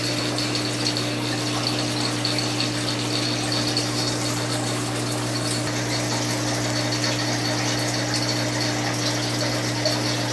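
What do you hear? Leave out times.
Aquarium filter pump running: a steady low hum with the even rush of moving water.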